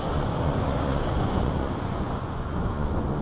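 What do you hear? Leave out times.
Wind rushing over the microphone of a camera moving along a road, mixed with road and traffic rumble.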